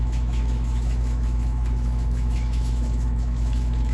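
Grated Parmesan shaken from a shaker can onto a sheet pan of cauliflower: a faint patter of light ticks over a steady low hum.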